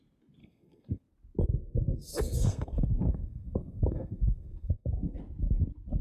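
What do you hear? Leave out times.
Microphone handling noise.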